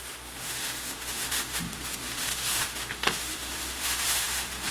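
Plastic courier mailer bag crinkling as it is cut with scissors and pulled open by hand, with a sharper click about three seconds in, over a low steady hum.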